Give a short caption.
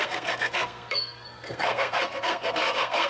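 A hand tool scraping caked grass and debris off the underside of a Scag V-Ride mower deck, in repeated irregular strokes.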